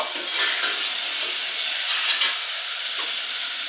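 Flour-dusted squid pieces deep-frying in a saucepan of hot vegetable oil: a steady sizzle as they are stirred and lifted out of the oil.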